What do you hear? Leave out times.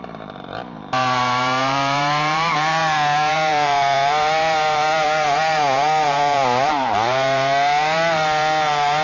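Two-stroke chainsaw cutting into a tree trunk at full throttle, its engine note wavering and dipping as the chain loads up in the wood.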